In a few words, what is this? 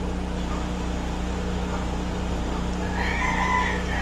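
rooster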